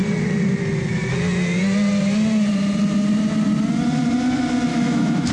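FPV quadcopter's electric motors and propellers humming steadily, the pitch wavering as the throttle is eased up and down. Near the end the sound breaks and jumps higher as the throttle is punched while the quad tips over.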